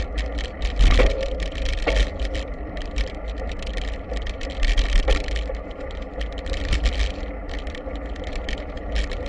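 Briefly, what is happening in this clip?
Wind buffeting the microphone over the rolling noise of a BTWIN Triban 100 bicycle's tyres on a dirt and gravel track, with knocks and rattles from the bike over bumps.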